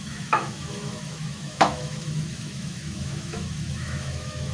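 A spatula clinks sharply twice against a steel plate, about a second and a half apart, then once more faintly, as cooked rice is pushed off the plate into a frying pan. Under the clinks the pan of vegetables sizzles steadily.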